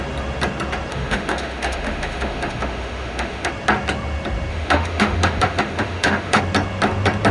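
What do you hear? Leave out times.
Welding rod of a Parkside PISG 100 A1 inverter stick welder tapping and scratching against a steel workpiece while trying to strike an arc: irregular sharp ticks.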